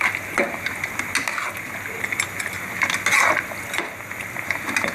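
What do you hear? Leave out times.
A ladle clinking and scraping irregularly against a metal cooking pot while a simmering quail masala gravy is stirred, over a steady hiss from the bubbling pot.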